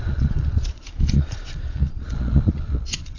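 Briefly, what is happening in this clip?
Wind buffeting the microphone as a low, uneven rumble, with scattered sharp clicks and clinks of metal climbing gear (carabiners and a belay device) being handled at the anchor.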